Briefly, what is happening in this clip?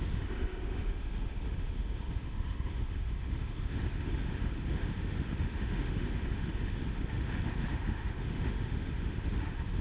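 Zero ZR/F electric motorcycle cruising at about 75–80 mph: heavy wind rush and buffeting with tyre and road noise, over a faint steady whine from the electric motor and drive.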